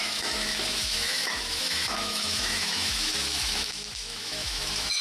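Chopped onions sizzling steadily in hot oil in a metal kadai, with a steel spoon scraping and clinking against the pan as they are stirred during the first couple of seconds.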